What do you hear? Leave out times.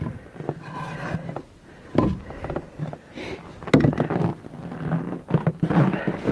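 Irregular knocks and scrapes of hands and gear against a log gazebo's wooden beams, mixed with footsteps crunching on packed snow and clothing rustle.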